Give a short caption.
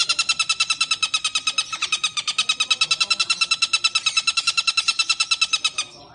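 Oriental dollarbird (tengkek buto) giving a long, continuous rapid chattering rattle.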